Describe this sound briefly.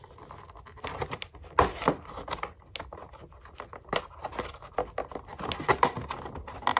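Hands handling a Barbie doll box with a clear plastic window: irregular taps, clicks and plastic crinkling.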